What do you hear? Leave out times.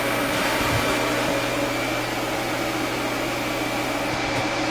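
Steady hum and whine of a TIG welding setup and its water cooler running.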